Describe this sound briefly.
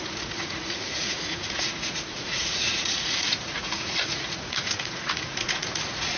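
Sheets of origami paper being handled, folded and creased by hand: irregular crinkles, rustles and short sharp paper clicks.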